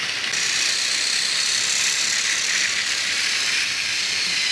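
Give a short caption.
Motorised plastic toy trains running along plastic track: a steady whirring of small electric motors and gears with a rattle of wheels, the high whine drifting slightly in pitch.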